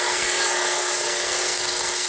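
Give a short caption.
Gryphon C-40 diamond band saw running with a steady motor hum while its diamond blade grinds through a piece of coral, with a harsh, hissing grind over the hum.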